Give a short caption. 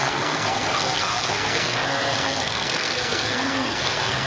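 Demolition derby cars' engines running in a steady drone, with spectators' voices mixed in over them.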